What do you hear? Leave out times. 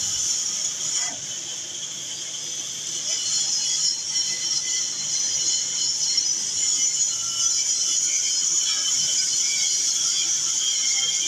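Oxy-fuel cutting torch hissing steadily as it cuts through a steel pipe pile.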